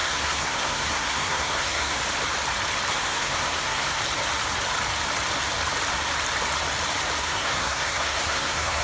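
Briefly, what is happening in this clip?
Shallow creek water flowing over rocks: a steady, even rushing, with a low rumble underneath.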